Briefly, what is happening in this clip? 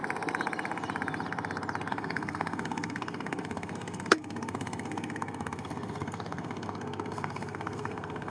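A boat engine running steadily.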